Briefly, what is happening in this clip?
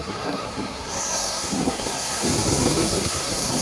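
Volvo wheel loader running hard as it shoves a whale carcass across the ramp, its engine rumble mixed with grinding and scraping as the forks and the carcass drag over the ground.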